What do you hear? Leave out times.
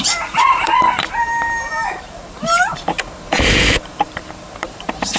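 Fowl calling.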